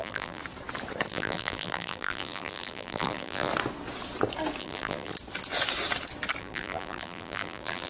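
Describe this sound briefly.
A pug snuffling, snorting and licking right at the microphone: an irregular string of short wet clicks and snorts.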